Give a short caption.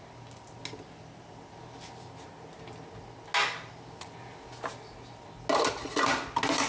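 Clear plastic lid of a food processor being set onto its bowl and fitted in place: hard plastic clicks and knocks.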